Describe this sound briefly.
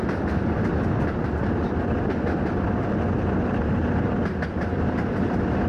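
Class 060-DA (LDE2100) diesel-electric locomotive hauling a heavy freight train: its Sulzer diesel engine running steadily under load over a continuous clatter of wheels on rail joints.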